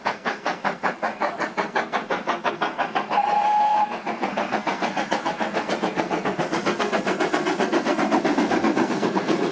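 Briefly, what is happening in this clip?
Great Western steam tank locomotive working hard as it accelerates.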